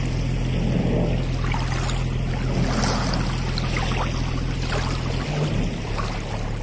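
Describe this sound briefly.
Small waves washing onto a sandy shore.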